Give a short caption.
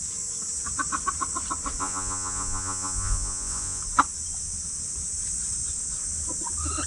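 Chickens clucking now and then as they feed, with scattered short clicks and low knocks of pecking and scratching, over a steady high hiss.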